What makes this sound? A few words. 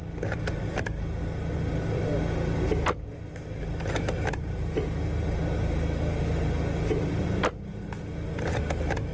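airsoft rifle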